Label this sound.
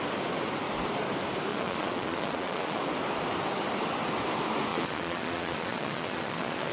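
river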